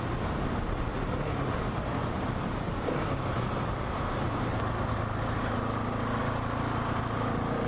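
Steady wind rush on the microphone at highway speed, with the Husqvarna 701 Supermoto's single-cylinder engine droning faintly underneath on its stock exhaust. The engine note grows more distinct near the end.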